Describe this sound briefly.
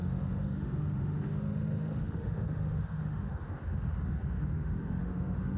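Kubota tractor's diesel engine idling steadily, a low hum whose pitch wavers slightly.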